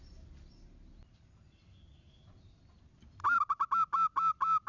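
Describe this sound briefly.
Zebra dove (perkutut) calling.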